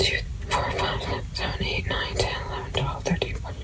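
A woman whispering faintly under her breath as she counts pencils one by one.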